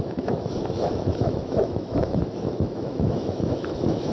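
Whiteboard eraser rubbing across the board in quick, irregular strokes, wiping off a drawing.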